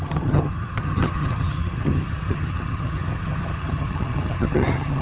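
Two sharp knocks of a hand handling the camera, right at the start and again about half a second in, over a steady low rumble with a faint steady hum.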